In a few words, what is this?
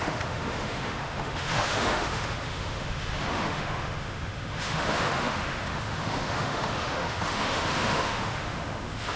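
waves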